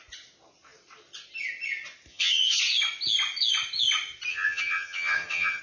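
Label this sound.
bird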